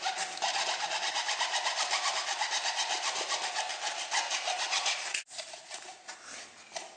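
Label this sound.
hand saw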